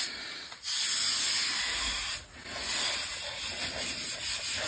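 Cloth pad charged with pumice and linseed oil rubbing along a wooden gunstock, a faint scrubbing with brief pauses between strokes, as the gloss finish is rubbed down to a satin luster.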